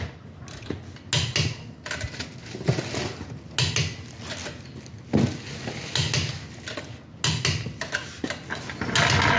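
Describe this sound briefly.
Long-handled socket wrench working a car's front-wheel lug nuts: irregular mechanical clicking and metal clinks.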